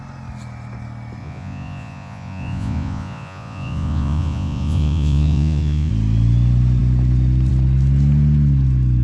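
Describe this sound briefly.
Supercharged Jeep Wrangler engine, fitted with a Ripp supercharger, running as it crawls down a rocky trail toward the microphone.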